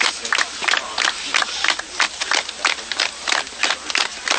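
A group clapping in unison at a steady beat of about three claps a second, with faint voices between the claps.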